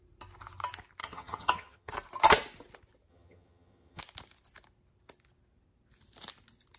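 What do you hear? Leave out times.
Small plastic zip bags of soft clay being crinkled, squeezed and pulled open by hand, in irregular bursts of rustling and crackling with a few sharp clicks.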